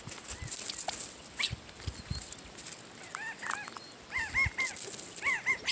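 Quail giving soft, short call notes while feeding, mostly in quick runs of three, with scattered light clicks and taps.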